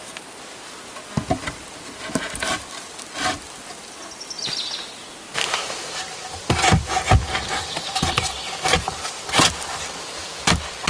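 Wooden knocks and clunks of logs being lifted and set onto a stacked log wall, a few at first and then more frequent and louder from about halfway. An insect buzzes nearby.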